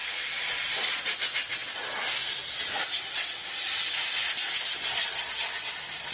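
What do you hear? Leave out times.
Hand-held spray gun with a long nozzle hissing steadily as it is played over a freshly washed engine bay, the sound swelling and dipping a little as the nozzle moves.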